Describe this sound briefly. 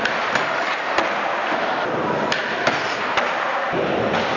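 Skateboard wheels rolling continuously over ramps and floor, broken by frequent sharp clacks and slaps of the board popping and landing.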